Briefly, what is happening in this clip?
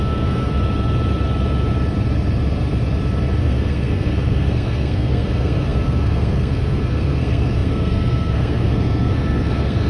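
Helicopter in flight heard from inside the cabin: a loud, steady drone of rotor and engine, heaviest in the low end.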